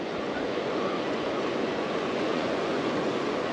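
Surf washing onto a sandy beach: a steady rush of waves.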